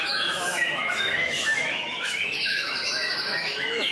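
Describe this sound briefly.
White-rumped shamas (murai batu) singing, several birds' songs overlapping in a dense, unbroken mix of whistles, trills and chirps.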